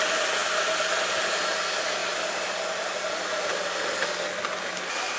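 Countertop blender running steadily, blending a fruit and nut smoothie with ice.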